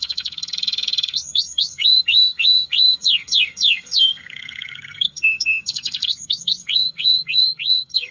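Domestic canary singing: a string of quick whistled notes that each slide down in pitch, broken by a fast rattling trill about half a second in and a lower, buzzier trill near the middle, then more sliding notes.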